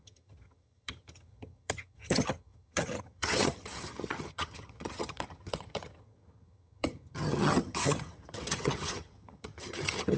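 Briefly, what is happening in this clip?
Cardboard box and paper product cartons being handled and opened: rustling, crinkling and tearing in irregular bursts, with a few sharp clicks and taps between them.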